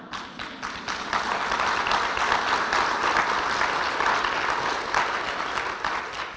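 Audience applauding, swelling about a second in, then dying away near the end.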